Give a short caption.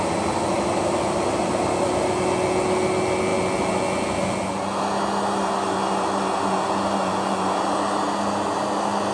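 1993 Numatic Henry HVR200 vacuum cleaner switched on with a Numatic TE290 electric power head plugged into its power takeoff socket. The motor spins up within a moment and runs steadily with the head's brush roll turning.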